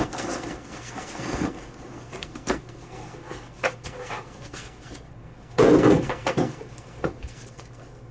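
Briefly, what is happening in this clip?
Cardboard case and shrink-wrapped card boxes being handled: scattered knocks, scrapes and taps as the boxes are lifted out and set down.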